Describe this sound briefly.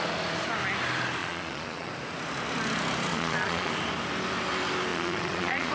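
Street traffic: motorbikes and cars passing, with a steady engine hum over road noise.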